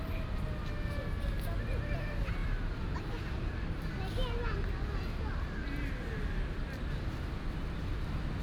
in the park, Dog sound, Childrens play area, traffic sound, Construction sound, Binaural recordings, Sony PCM D100+ Soundman OKM II
27 September 2017, 17:18